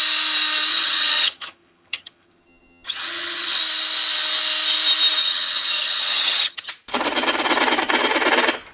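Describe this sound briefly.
Milwaukee circular saw cutting the horn notches into a cherry stool board.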